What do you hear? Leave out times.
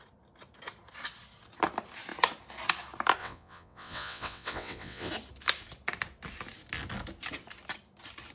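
A paper plate handled by hand on a cutting mat: the paper rubbing and scraping against the mat and fingers, with sharp crackles.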